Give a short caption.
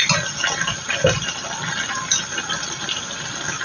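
Fish simmering in a soy-sauce broth in a wok, a steady bubbling hiss, with a spatula knocking and scraping against the pan now and then.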